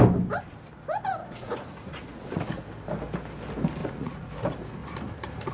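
Young border collie puppies whimpering: a sharp sound right at the start, two short high whines within the first second and a half, then light scattered clicks and small whimpers.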